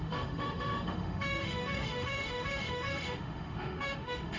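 Fuel tanker truck's horn sounding over the low, steady running of its engine: a string of short toots, a long blast of about two seconds, then more short toots near the end.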